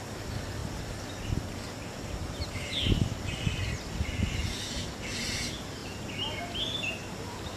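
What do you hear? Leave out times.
Spotted owlets calling: about four short bursts of rapid chattering notes.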